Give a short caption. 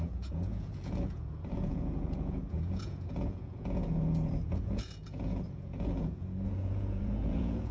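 The Detroit 14-litre inline-six diesel of a semi truck pulling hard, heard from inside the cab while the driver works the 18-speed gearbox. The engine note falls and rises again in repeated steps, with frequent short clicks and rattles over it.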